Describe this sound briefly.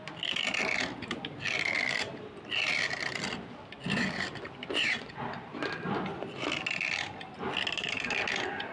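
Slate pencil being scraped with a small blade.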